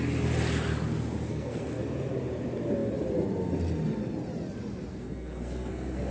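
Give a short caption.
BKM 60102 tram pulling into a stop and coming to a halt.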